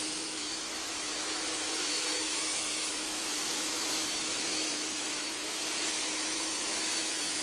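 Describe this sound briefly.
Electric cold-fog (ULV) generator running steadily while spraying insecticide solution as a fine mist: a constant motor whine over a rushing hiss of air.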